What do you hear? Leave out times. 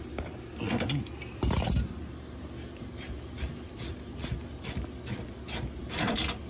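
Hand work on a black-iron gas pipe union: scattered clicks, knocks and scrapes of metal and tools as the furnace's gas line is disconnected, over a steady low hum.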